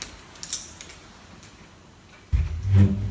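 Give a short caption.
Handling noise from a phone camera being carried through a flat: a few faint clicks.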